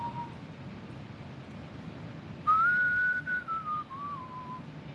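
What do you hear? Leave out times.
A person whistling a slow tune in a few phrases of held notes.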